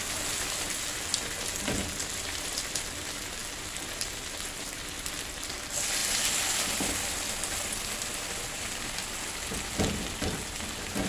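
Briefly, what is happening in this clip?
Breaded corn cobs on skewers frying in shallow hot oil.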